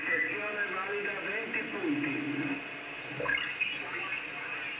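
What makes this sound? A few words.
radio receiver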